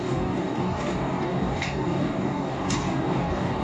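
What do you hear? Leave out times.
Blacksmith's hammer striking hot steel on an anvil.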